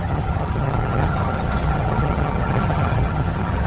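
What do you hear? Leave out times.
Steady wind rush and road noise from a road bike ridden at race speed, about 28 mph, heavy and low on the microphone, with a faint steady whir and a few light clicks.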